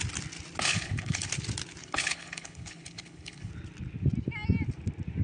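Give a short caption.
Branches being snapped and pulled off a tree by hand: sharp cracks and twig rustling.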